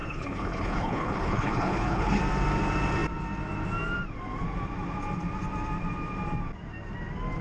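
Small farm tractor's engine running while driving and towing a trailer, heard from the driver's seat, with a high whine that shifts in pitch a few times.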